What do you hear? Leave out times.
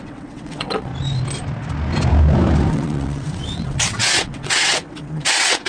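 Hand ratchet running cylinder head bolts down on a V8 engine.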